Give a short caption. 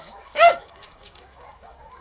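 Dog barking in short, high-pitched yelps.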